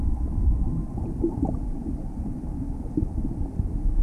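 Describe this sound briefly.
Underwater recording: a steady low rumble of water moving around the camera.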